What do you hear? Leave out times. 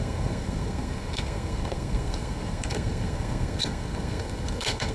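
A few scattered sharp clicks and taps from handling a portable hard drive's box.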